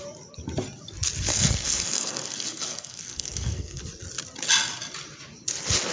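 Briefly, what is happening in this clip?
Clear plastic bag of poultry feed crumbles crinkling and rustling as it is handled and feed is scooped out, in several bursts.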